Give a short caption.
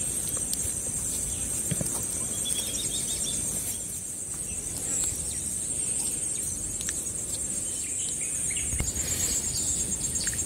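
Steady high, fast-pulsing buzz of insects in the grass.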